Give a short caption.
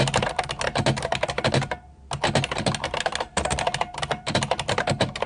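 Continuous fast touch typing on a 1993 IBM Model M buckling-spring keyboard: a dense, clicky clatter of keystrokes, stopping briefly a few times.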